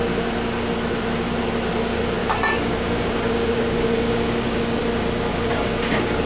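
Steady, pitched machine hum of a food truck's kitchen equipment running, with a few brief light clinks around two and a half and five and a half seconds in.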